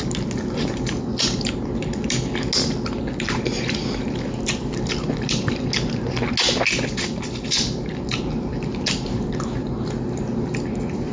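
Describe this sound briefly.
Close-miked eating of chicken stew and fufu by hand.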